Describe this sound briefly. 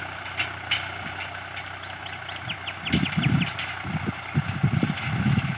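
Tractor engine running steadily.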